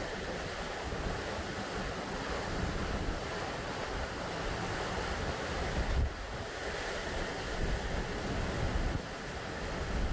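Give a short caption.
Hurricane-force wind with driving, horizontal rain: a loud, steady roar of wind and rain, with gusts buffeting the microphone as a low rumble throughout.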